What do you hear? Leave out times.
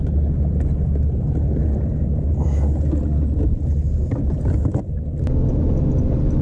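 Steady low rumble of wind on the microphone with a boat motor humming on a bass boat.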